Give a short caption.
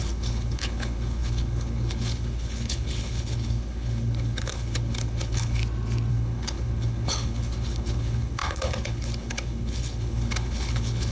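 Serrated kitchen knife cutting into small round eggplants over a ceramic plate: scattered soft cuts and sharp clicks at uneven intervals, over a steady low hum.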